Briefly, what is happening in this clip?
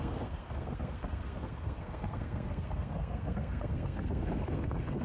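Wind buffeting the microphone: an uneven low rumble with no voices.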